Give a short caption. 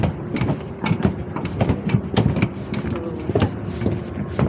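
Train running.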